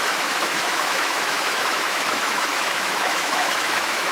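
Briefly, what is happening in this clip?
Mountain stream flowing steadily over small rock cascades, a constant even rush of water.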